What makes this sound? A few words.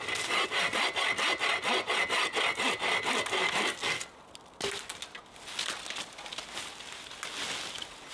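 hand saw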